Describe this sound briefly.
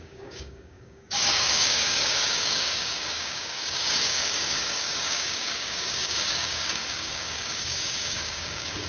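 A few light knocks and handling sounds.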